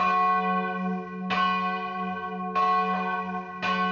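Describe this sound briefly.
A single church bell swung in full circles in the Italian 'a distesa' style.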